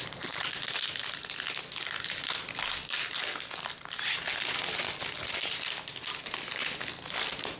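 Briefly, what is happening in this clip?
Foil Magic: The Gathering booster pack wrapper crinkling and tearing as it is opened and the cards are pulled out.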